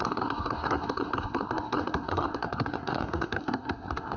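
Fireworks going off in quick succession: a dense run of sharp pops and bangs, several a second, from shells bursting low over the launch site.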